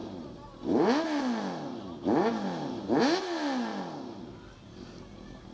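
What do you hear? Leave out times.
Sport motorcycle engine revved in four quick throttle blips, each rising and falling in pitch.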